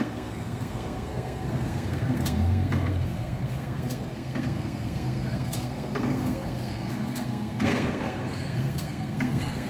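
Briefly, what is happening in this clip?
Semi-automatic ROPP cap sealing machine running: a steady motor-driven rumble with frequent irregular clicks and knocks as its spring-loaded roller capping head works.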